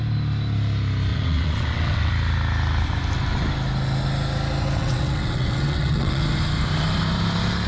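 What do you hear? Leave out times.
Ducati Scrambler Cafe Racer's air-cooled 803 cc L-twin engine and exhaust as the bike rides past on the road. The revs climb and drop back through gear changes.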